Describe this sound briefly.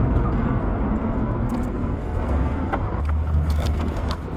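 Steady outdoor rumble of wind and road traffic. A few small clicks come through as plastic MC4 solar-cable connectors are snapped together.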